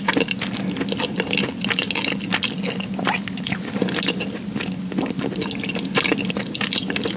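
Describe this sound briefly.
Close-miked chewing of a Jamaican beef patty: wet mouth sounds broken by many small crisp crackles from the flaky pastry crust.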